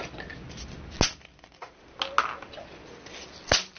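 Coloured sorghum-pith craft sticks (susukkang) snapped by hand into small pieces: two sharp snaps, about a second in and near the end, with faint handling rustle between.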